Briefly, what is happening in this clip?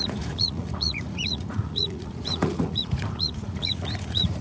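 Ducklings peeping.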